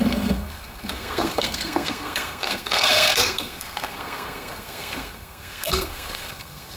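Cobra Class 3 industrial leather sewing machine running for a short stitch near the start, then stopping; after that, quiet clicks and a short rustle as the stitched vegetable-tanned leather belt is drawn out from under the presser foot and the nylon thread is pulled free, with one sharp click near the end.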